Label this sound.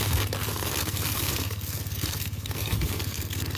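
paper bag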